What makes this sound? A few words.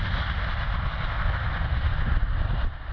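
jet airliner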